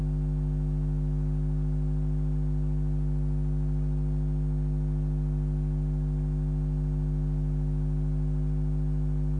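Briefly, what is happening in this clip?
Steady low electrical hum with a stack of buzzy overtones, unchanging in pitch and level.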